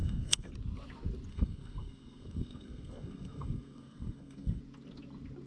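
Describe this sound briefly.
Water lapping and sloshing against a small fishing boat's hull over a steady low hum.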